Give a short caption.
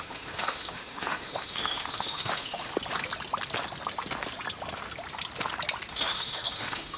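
Birds calling in the open air.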